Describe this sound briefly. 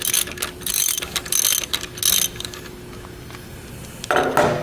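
Old World War II–era hand ratchet clicking in five short bursts as it backs a thread tap out of a freshly tapped head-stud hole in the block.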